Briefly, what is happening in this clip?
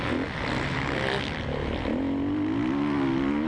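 Motocross bike engine heard from on board, revving hard under racing throttle.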